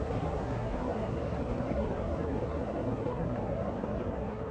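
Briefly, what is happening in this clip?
Steady rushing of wind on the microphone and open-sea water, over a low, even drone like that of a motorboat running alongside.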